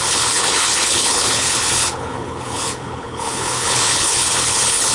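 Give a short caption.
Oxy-fuel cutting torch cutting through heavy steel: a loud, steady hiss of the oxygen jet, with sparks and slag blowing out of the cut.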